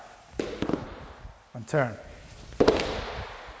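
Heavy ViPR rubber training tubes slammed down onto a wooden floor twice, about two seconds apart, each a sharp bang with a short ring after it. The second bang is the louder.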